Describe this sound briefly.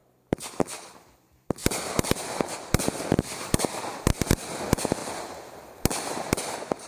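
A consumer firework cake firing aerial shots: sharp bangs of launches and bursting shells, each trailing off in a fading rush of noise.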